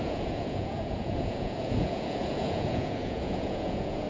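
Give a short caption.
Steady low rumble of wind buffeting a head-mounted GoPro's microphone.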